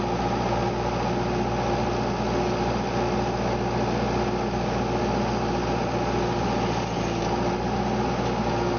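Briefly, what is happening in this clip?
Beretta T44 well-drilling rig running steadily under load, its engine and hydraulics turning the drill string down the bore hole.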